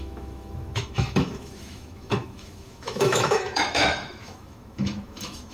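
Light knocks and clinks of a rice cooker's lid and pot being handled on a kitchen counter, a few scattered taps followed by a denser clatter about two and a half to three and a half seconds in.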